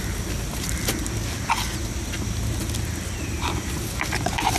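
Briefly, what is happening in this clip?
Scattered sharp taps and rustles of spices and salt being added to a clay pot of raw fish, with birds calling now and then in the background.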